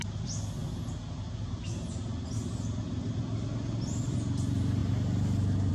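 A motor vehicle's engine running nearby, a steady low hum that grows louder toward the end, with a few short high chirps over it.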